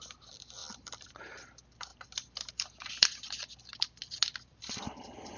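A sheet of origami paper rustling and crinkling as it is worked by hand, with scattered sharp ticks and crackles as creases are pressed and a valley fold is reversed into a mountain fold; the two sharpest ticks come about three and a half and nearly four and a half seconds in.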